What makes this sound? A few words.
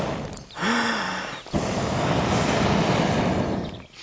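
blowing tube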